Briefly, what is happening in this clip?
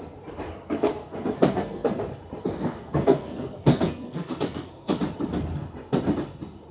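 A London Underground 1995 Stock train running along the track, heard from inside the carriage: a steady rumble with frequent, irregular sharp knocks and clatters.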